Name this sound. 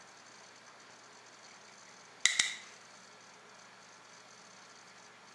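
makeup items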